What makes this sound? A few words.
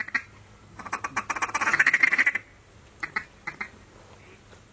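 duck quacking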